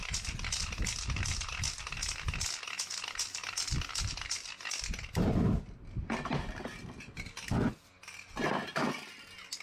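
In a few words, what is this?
spray paint can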